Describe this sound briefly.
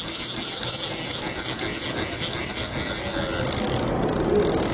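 CNC router's axis drive motors moving the spindle carriage along the X axis at a reduced feed rate: a steady hiss with a faint whine.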